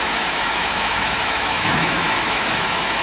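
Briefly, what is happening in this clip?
KEENSAW KCS-100A automatic circular cold saw for metal bar running in its cutting cycle: a steady mechanical hum with a strong hiss.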